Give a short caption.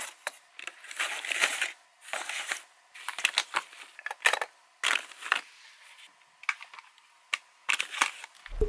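Plastic cosmetics (compacts, blush cases, tubes and lipsticks) being dropped and shuffled into a fabric suitcase: irregular clattering, rustling and sharp clicks in bursts.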